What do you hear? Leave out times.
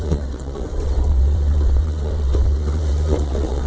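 Off-road vehicle crawling over a rocky dirt trail, heard from on board: a steady low engine rumble with scattered knocks and rattles as the truck works over rocks.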